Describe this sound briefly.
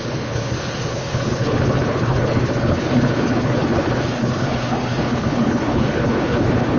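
Steady running noise from a moving car pacing a train: road and wind noise mixed with the steady drone of the EMD F-unit diesel locomotives alongside.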